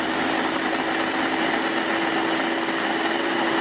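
Electric mini food chopper running steadily under the hand's press, its motor whirring at a constant pitch as it blends chimichurri of parsley, cilantro, garlic and olive oil.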